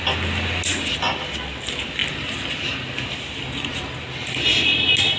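Hands pressing and patting a sheet of slime flat on a stone countertop: quiet, soft squishing, with a few sharp clicks, one about half a second in and two near the end.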